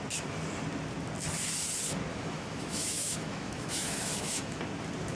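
Nylon paracord being drawn through another paracord's woven sheath on a metal paracord needle: a short scrape, then three longer rubbing swishes about a second apart.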